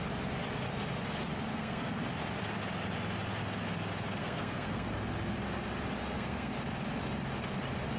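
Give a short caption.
A drum wood chipper and an excavator running together: a steady, loud machinery drone with a low engine hum that shifts in level now and then.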